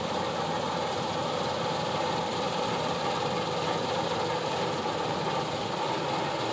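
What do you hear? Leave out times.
Claas Lexion 8900 combine harvester working under load while cutting barley.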